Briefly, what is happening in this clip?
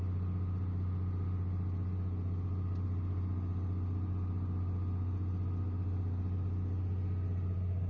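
Farm tractor's diesel engine running steadily under load, heard from inside the cab as a constant low drone with a fainter steady whine above it.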